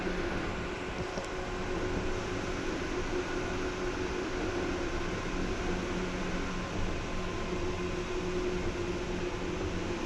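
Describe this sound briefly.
Seibu 2000 series electric train heard from inside the car, running and slowing down. Its motor and gear whine falls steadily in pitch over the rumble of the wheels on the rails.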